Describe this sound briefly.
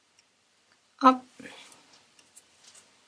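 One short spoken word, with a few faint clicks from a tapestry needle and yarn being worked through the holes of a small round basswood loom.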